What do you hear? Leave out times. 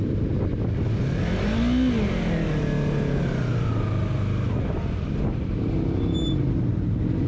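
Motorcycle engines idling in a queue, a sport bike's engine close by, with steady idle notes that shift as bikes rev and move off.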